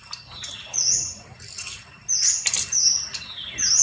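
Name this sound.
bird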